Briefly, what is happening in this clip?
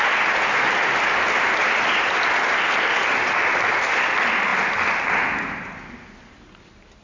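Audience applauding steadily, starting suddenly.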